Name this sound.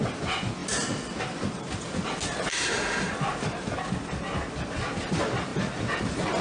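dog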